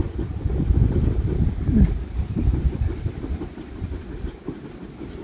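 Low wind noise on the microphone, with the faint scrape of a coin scratching the coating off a scratch-off lottery ticket.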